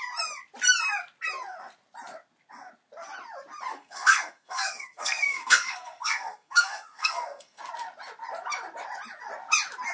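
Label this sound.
puppies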